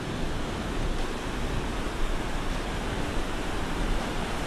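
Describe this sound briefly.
Waterfall rushing: a loud, steady rush of falling water.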